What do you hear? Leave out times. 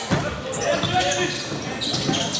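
Live basketball game sound echoing in a large sports hall: the ball bouncing on the court in irregular knocks, with players' and spectators' voices calling out throughout.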